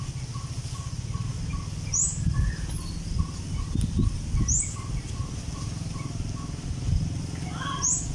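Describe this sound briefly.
Birds calling outdoors.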